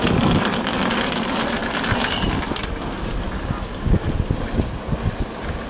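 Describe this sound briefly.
London Overground Class 378 electric train standing at the platform with its doors shut.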